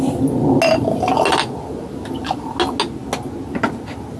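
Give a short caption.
Glass jars clinking against each other and being set down on a slatted wooden table.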